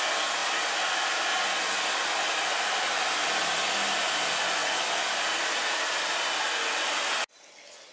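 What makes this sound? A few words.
hair dryer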